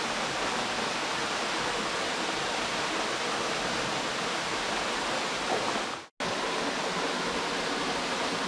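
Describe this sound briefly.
Waterfall rushing steadily, a constant wash of falling water that shifts in level and tone a few times.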